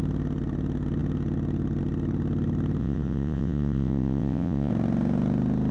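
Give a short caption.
Triumph Scrambler 1200 XC's 1200 cc parallel-twin engine running loud under the rider, its revs climbing and dropping back sharply several times as the bike pulls through city traffic, with steadier cruising in between.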